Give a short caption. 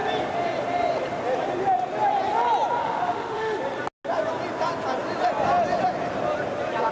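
Many overlapping voices shouting and chattering throughout, the sound of spectators and players calling out.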